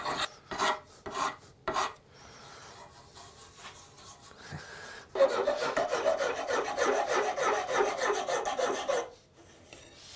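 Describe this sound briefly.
Hand files rasping wood in quick, repeated back-and-forth strokes, shaping a hardwood repair on a hand plane tote's horn.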